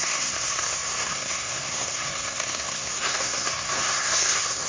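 Hot oil and meat juices sizzling steadily in a very hot Dutch oven as browned veal is lifted out with metal tongs, with a few clicks and scrapes of the tongs against the pot.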